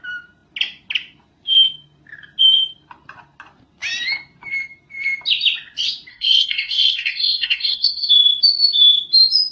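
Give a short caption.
Kutilang emas (black-crested bulbul) singing.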